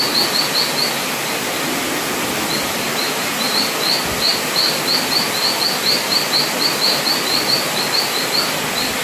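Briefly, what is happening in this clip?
Outdoor forest ambience.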